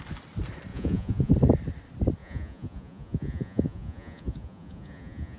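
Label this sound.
mountain bike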